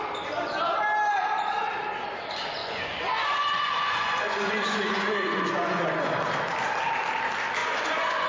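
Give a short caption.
Basketball game sound in a gymnasium: a ball dribbling on the hardwood court while players and spectators call out, the voices echoing in the hall.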